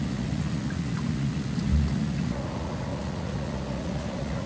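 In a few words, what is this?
motor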